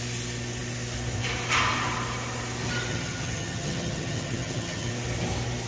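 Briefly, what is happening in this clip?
Trumpf TruMatic L3030 CO2 laser cutting machine running while cutting sheet metal: a steady hum with an even hiss, and a few brief hissing bursts.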